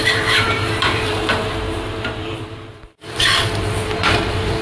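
Steel spatula scraping and clicking against a cast-iron tawa as a wheat parotta is lifted and flipped: a few sharp clicks and a short scrape, over a steady low hum. The sound cuts out for a moment about three seconds in.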